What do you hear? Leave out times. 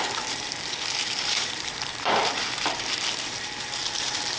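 Handling noise: thin plastic food-service gloves crinkling and plates of food being moved and set down on a stainless-steel counter.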